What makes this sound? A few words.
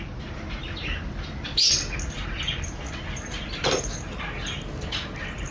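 cat toy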